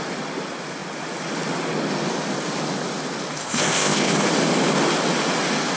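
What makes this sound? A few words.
ocean waves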